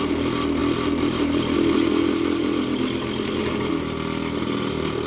Sound effects > Objects / House appliances
Malfunctioning bathroom ceiling fan Recorded using Voice Memos on iPhone Recorded January 9, 2021 in an apartment in South Philadelphia